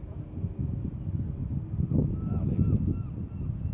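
Wind buffeting the microphone in irregular gusts, loudest around the middle, with four short high chirps just after halfway.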